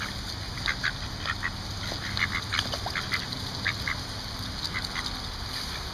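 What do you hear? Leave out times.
Mallard ducks quacking in short, scattered calls while they feed.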